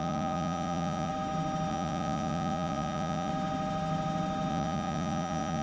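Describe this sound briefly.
Steady machine hum: a low drone with several constant whining tones above it, without breaks or changes.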